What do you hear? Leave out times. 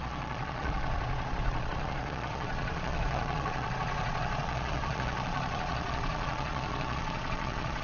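Ram 2500 pickup's engine running at low revs as the truck crawls down bare rock.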